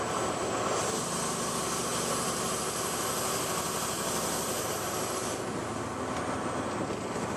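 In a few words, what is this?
truck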